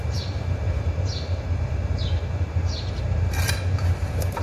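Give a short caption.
Small birds chirping in quick short notes, over a steady low hum.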